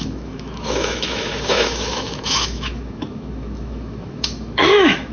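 Boiled crawfish shell cracking and tearing as it is pulled apart by hand, with scattered clicks and some wet squishing. A short hummed vocal sound about four and a half seconds in.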